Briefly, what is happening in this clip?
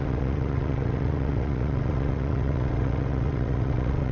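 Boat motor idling steadily, an even low engine drone.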